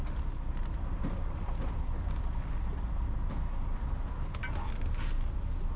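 Lorry engine and drivetrain heard from inside the cab, a steady low rumble while driving slowly, with a few light clicks and rattles, most of them about four and a half seconds in.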